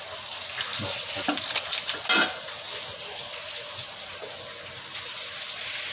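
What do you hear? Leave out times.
Light metallic clicks and rattling of keys in a door lock.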